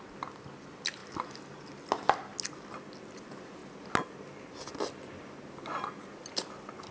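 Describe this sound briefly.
A person eating close to the microphone: irregular chewing, biting and crunching sounds with short, sharp crunches scattered throughout.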